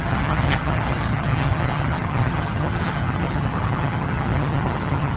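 Steady road traffic noise with wind buffeting the microphone.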